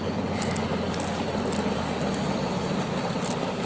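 Steady background rumble with a few faint, sharp clicks scattered through it: handling noise as fingers work at a lipless crankbait's hook in a bass's mouth.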